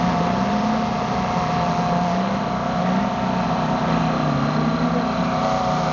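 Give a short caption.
An off-road 4x4's engine revs in bursts.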